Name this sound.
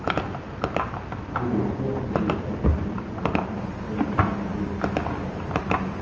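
computer mouse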